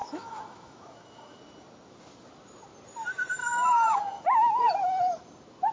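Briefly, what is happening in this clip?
Leashed hunting dogs whining and howling.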